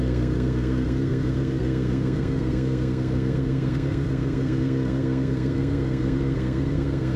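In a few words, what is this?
motorcycle engine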